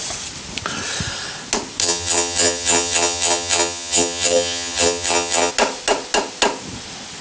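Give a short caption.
Metal-on-metal hand work on a lathe's dog-and-arbor setup as it is snugged tight.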